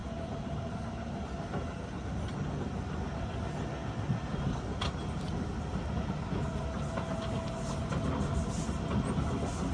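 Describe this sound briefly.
Kawasaki C151 MRT train running, heard from inside the car: a steady low rumble of wheels on track.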